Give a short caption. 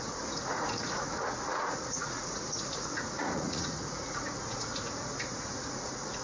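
Honeycomb being squeezed by hand in plastic gloves over a metal strainer.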